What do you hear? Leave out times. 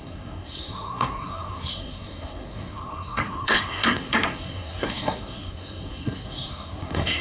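Cross-stitching by hand.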